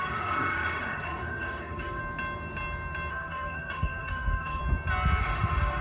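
A distant approaching train's horn sounds twice, a long blast at the start and another about five seconds in, over a grade-crossing bell ringing steadily at about two strikes a second. A low rumble runs underneath, with wind buffeting the microphone around the middle.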